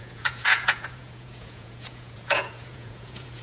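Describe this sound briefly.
Small steel washers and nuts clinking as they are picked from a gloved palm and dropped onto the studs of a caster/camber plate.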